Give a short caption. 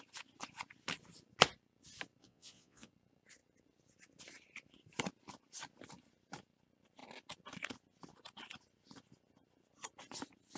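2019 Topps Series 2 baseball cards being flicked through by hand, one after another: an irregular run of crisp card-on-card flicks and rustles.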